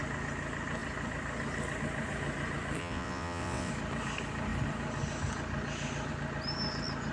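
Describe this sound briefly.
Steady mechanical hum, a constant drone carrying a few unchanging tones, like an engine or machine running nearby.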